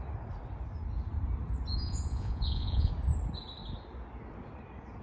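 A small bird chirping a few short, high notes about one and a half to three and a half seconds in, over a steady low rumble of wind on the microphone.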